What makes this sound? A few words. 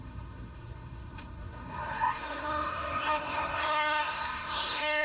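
router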